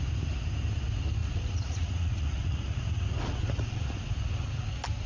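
Outdoor ambience: a steady low rumble under a steady high insect drone, with one sharp click about four and a half seconds in.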